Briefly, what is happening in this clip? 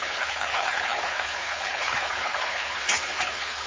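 Chicken pieces frying in hot oil in a frying pan: a steady sizzle, with a few short clicks as the metal turner knocks the pan.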